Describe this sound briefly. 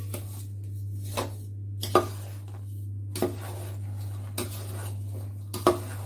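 Steel spoon stirring a dry, crumbly flour-and-sugar mixture in a stainless-steel bowl.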